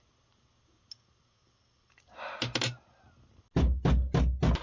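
Hammer striking a punch on copper pipe clamped in a steel bench vise, marking hole positions for drilling: a couple of lighter knocks, then four sharp blows about three a second near the end.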